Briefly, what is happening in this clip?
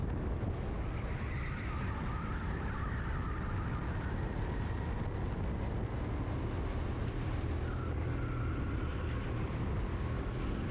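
Go-kart engine running at racing speed under heavy wind buffeting on the microphone, the engine pitch rising and falling with the throttle through corners, with other karts running close behind.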